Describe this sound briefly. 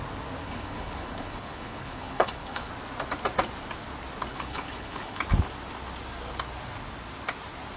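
Scattered light metallic clicks and taps as the jockey wheel, its bolt and an Allen key are handled on a Shimano Deore rear derailleur lying on a concrete floor.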